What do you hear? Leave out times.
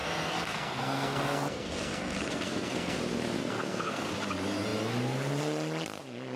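Mitsubishi Lancer Evolution rally car's turbocharged four-cylinder engine under hard acceleration, its pitch climbing again and again with a short drop at each gear change.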